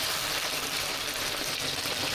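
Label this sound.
frying food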